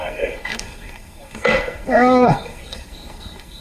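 Camera being handled, with a sharp click about one and a half seconds in, followed by a short wordless voice sound like a grunt.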